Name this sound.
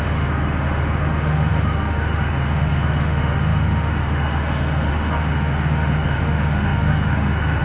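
boat engine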